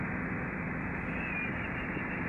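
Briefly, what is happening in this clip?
Steady road and engine noise heard inside a car's cabin while driving at highway speed.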